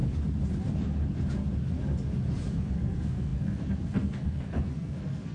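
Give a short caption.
Tram running along street rails, heard on board.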